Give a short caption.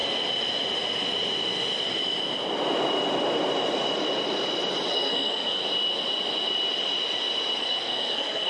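MiG-29's twin Klimov RD-33 turbofans at low taxi power: a steady high-pitched turbine whine over a jet rush.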